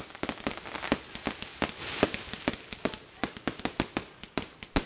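Fireworks going off: a rapid, irregular string of sharp bangs and cracks, several a second.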